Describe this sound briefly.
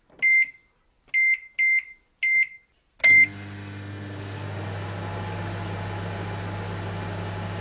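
Microwave oven giving five short high beeps at uneven spacing.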